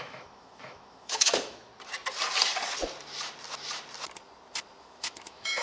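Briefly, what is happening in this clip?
Carved styrofoam panels being handled and shifted on cardboard.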